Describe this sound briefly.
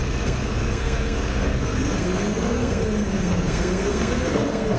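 Heavy diesel engine of a mobile truck crane running steadily under load.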